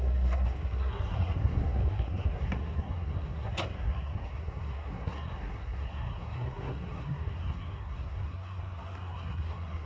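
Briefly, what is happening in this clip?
Axial SCX10 II radio-controlled rock crawler driving over rocks: a steady low running sound from its motor and drivetrain, with a few sharp knocks.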